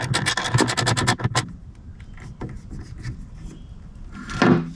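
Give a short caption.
Ratcheting combination wrench clicking as it tightens the bolts on the BMS battery-cable terminals.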